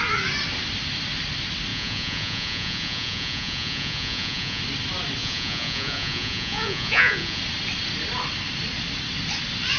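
A small child's brief, high-pitched squeals and vocal sounds, a few times, the clearest about six and a half seconds in, over a steady hum of shop background noise.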